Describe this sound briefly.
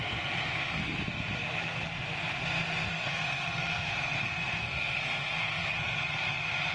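Airbus A319 jet engines running at taxi power after landing.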